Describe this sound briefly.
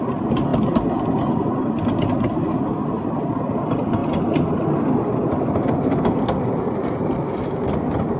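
Seven-carriage miniature railway train running along the track, heard from on board: a steady rumble of wheels on rail with occasional sharp clicks.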